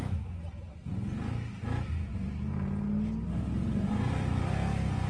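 Off-road wrecker truck's engine revving hard as it drives through deep loose sand, the revs rising and falling several times.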